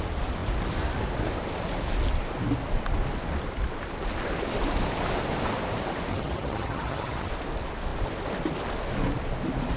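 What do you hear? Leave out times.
Sea waves washing and splashing against the rocks of a jetty, surging louder and softer, with wind buffeting the microphone.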